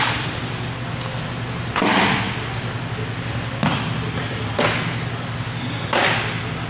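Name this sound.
baseball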